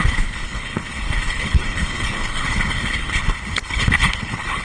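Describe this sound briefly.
Mountain bike descending a dirt forest trail at speed: rumble of tyres and wind on the camera's microphone, with frequent sharp knocks and rattles as the bike hits roots and bumps.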